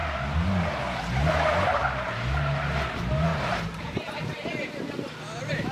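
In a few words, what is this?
tire squeal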